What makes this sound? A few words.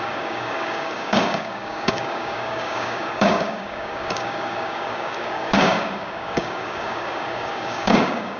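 cardboard box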